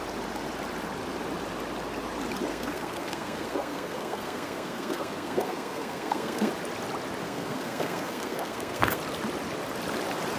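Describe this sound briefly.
Shallow river running over stones: a steady babble of flowing water.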